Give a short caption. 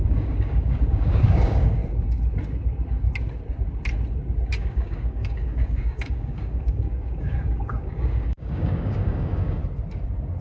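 Steady low engine and tyre rumble inside the cab of a GAZelle van at highway speed, with scattered small rattles.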